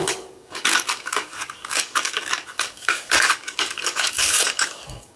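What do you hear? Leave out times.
A Hot Wheels cardboard-and-clear-plastic blister card being torn open by hand, with irregular bursts of tearing and plastic crinkling as the die-cast car is worked free.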